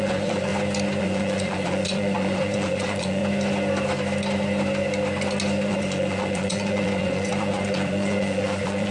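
Hoover Dynamic Next front-loading washing machine's drum motor running with a steady hum as the drum tumbles wet laundry, with light clicks on top. The motor whine cuts off near the end as the drum stops.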